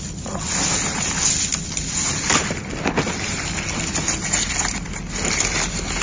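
Leaves, grass and plant stems rustling and crackling as a hand pushes through them right against the phone's microphone, with a few sharper snaps near the middle.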